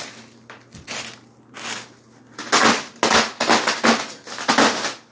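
Foil (Mylar) birthday balloon being hit and crumpled by the spinning ceiling fan blades: a string of crinkling smacks, sparse at first and then coming fast and loud. They stop abruptly a little after four and a half seconds in.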